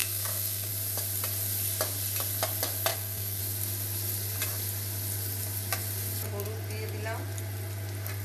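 Sliced onions sizzling in hot oil in a non-stick wok while a spatula stirs them, scraping and tapping the pan now and then; the onions are being fried until browned before the vegetables go in. A steady low hum runs underneath.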